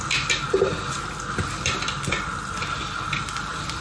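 Minced meat being pushed out of a plastic container into a hot frying pan with a silicone spatula: the pan sizzles softly, with a few light taps and scrapes of the spatula against the container.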